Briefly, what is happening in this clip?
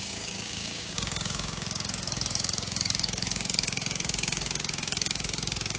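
A motor engine running steadily.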